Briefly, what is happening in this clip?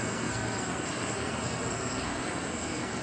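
Steady outdoor background noise: a low, even hum of distant road traffic, with a faint high steady tone over it.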